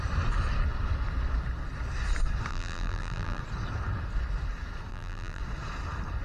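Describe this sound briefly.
Strong wind buffeting the microphone and water rushing past a Laser 2 sailing dinghy under way, a steady rumble and hiss.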